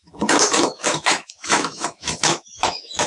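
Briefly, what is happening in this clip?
Scissors snipping through a clear plastic toy package, with the plastic crackling: a burst of crackles.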